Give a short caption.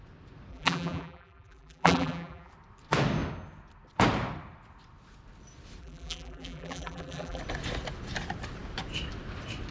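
Six handgun shots in an indoor range, each echoing and fading off.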